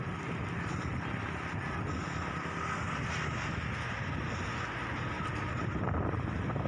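Steady wind rush on the microphone with a low rumble of tyres on concrete, from a bicycle riding along at speed.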